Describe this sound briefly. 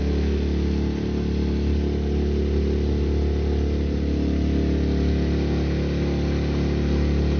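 Outboard motor on a small passenger boat running steadily, heard from aboard.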